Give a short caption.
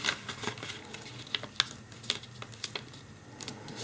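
A square of origami paper being folded corner to corner and creased along its diagonal: faint paper rustles and a scatter of small crackling clicks.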